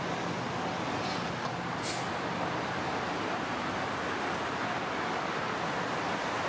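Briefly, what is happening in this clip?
A train passing over a level crossing: a steady rumble and clatter of wheels on the rails.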